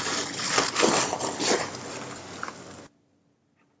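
Plastic cling film crinkling as a film-covered glass dish is handled, stopping abruptly about three seconds in.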